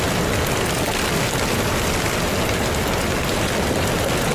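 Heavy rain falling, a steady rushing noise with no let-up.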